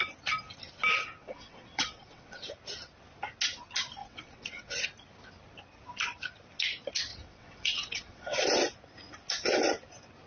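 Close-miked eating sounds: chewing with many short, sharp wet mouth clicks, and two longer slurps from a spoon of soup about eight and a half and nine and a half seconds in.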